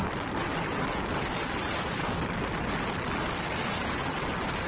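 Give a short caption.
Heavy wind noise on the microphone of a camera held by a rider on a moving motorcycle, mixed with road and engine noise.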